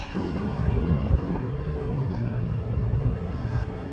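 A steady low rumble of vehicle noise.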